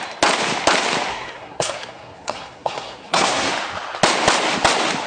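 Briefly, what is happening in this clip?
Rapid pistol fire in quick strings of shots, each shot sharp with a short echo, broken by brief pauses between strings.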